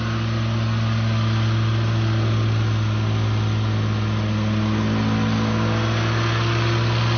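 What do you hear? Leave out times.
Gas-powered vibratory plate compactor running steadily, its small engine and vibrating plate packing down the dirt of a jump.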